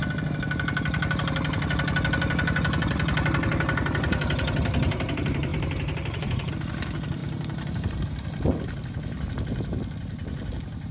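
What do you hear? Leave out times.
Single-cylinder diesel engine of a two-wheel walking tractor chugging under load as it hauls a trailer of rice sacks through deep mud, growing louder as it draws near and passes.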